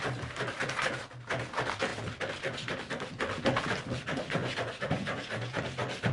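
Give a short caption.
Scissors cutting through a paper sewing pattern, with crisp irregular snips and paper rustling and crackling as the sheet is handled.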